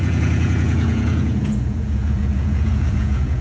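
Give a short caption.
An off-road vehicle's engine running steadily at low revs.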